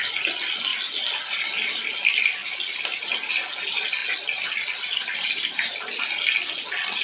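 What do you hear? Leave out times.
Fish steaks deep-frying in hot oil in a wide pan.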